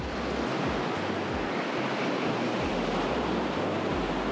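Pacific Ocean surf breaking and washing over the shoreline rocks: a loud, steady rush of white water that starts just after the opening moment.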